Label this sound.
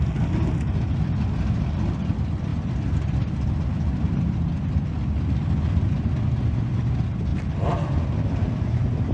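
motorcycle engine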